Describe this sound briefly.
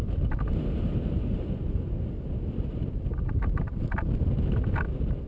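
Flight airflow buffeting the microphone of a camera towed on a line behind a flying paraglider: a steady, low wind rush, with scattered light clicks and knocks.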